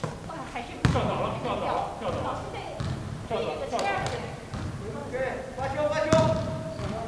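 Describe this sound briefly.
People talking and calling out in a large echoing gym, with a few sharp thuds of a volleyball being hit or bouncing on the hardwood floor.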